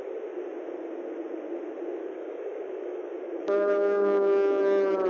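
A slowed-down, deepened slow-motion yell. A low, hazy drone gives way about two-thirds of the way in to a louder held note with many overtones. Near the end the note slides sharply down in pitch, like a tape slowing to a stop.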